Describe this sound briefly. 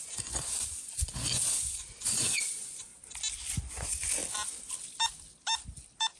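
A small pick-digger chopping into dry soil, several strikes.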